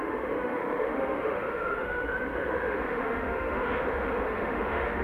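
Turkish Airlines Airbus A330-300's General Electric CF6-80E1 jet engines running as the airliner rolls along the ground. A steady dense rush has a faint whine in it that rises in pitch over a couple of seconds.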